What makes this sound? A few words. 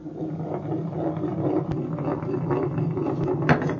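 marble run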